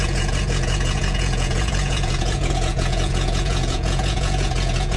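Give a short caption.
Inboard boat engine, a formerly seized engine now freed, running steadily.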